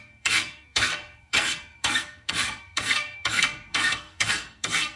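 Hand file sharpening the steel grass blade of a Husqvarna 525RX brushcutter held in a bench vise: steady rasping strokes, about two a second, each starting sharply and fading, with a faint metallic ring from the blade.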